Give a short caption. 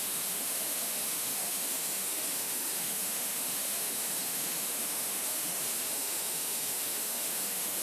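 Fast-flowing floodwater rushing through a street: a loud, steady, unbroken rush of water.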